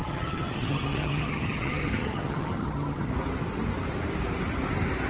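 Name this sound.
traffic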